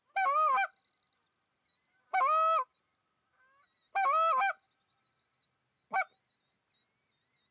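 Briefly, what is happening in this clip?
Canada goose call blown by a hunter.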